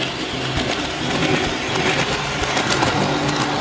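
Williams O-gauge GG1 model locomotive and its plastic passenger cars running on three-rail track toward the microphone: a steady rolling noise of metal wheels on the rails.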